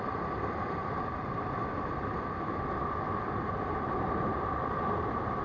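Yamaha R15 V3 motorcycle riding at speed on a highway: steady rush of wind on the microphone over the engine's even drone, with one constant high hum through it.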